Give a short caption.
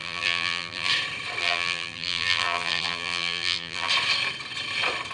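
Hand chain hoist being hauled hand over hand to lift a line array speaker column up a truss.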